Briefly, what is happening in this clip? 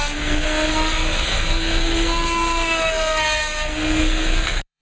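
Small homemade table saw.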